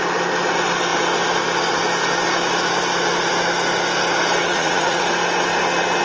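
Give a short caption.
Massey Ferguson 7360 PL Beta Paralevel combine harvester running steadily while harvesting, its engine and threshing machinery making a constant drone.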